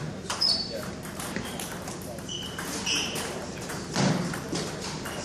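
Table tennis rally: the ball clicking off paddles and table again and again, with sneakers squeaking on the wooden floor and a louder thump about three and a half seconds in.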